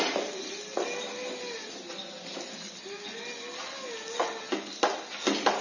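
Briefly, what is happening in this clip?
Wooden spatula scraping and knocking against a nonstick frying pan as cooked vegetables are stirred and mashed. The strokes are irregular.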